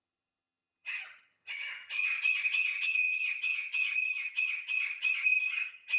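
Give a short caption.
A young male grey francolin calling in answer to a teetar-call whistle.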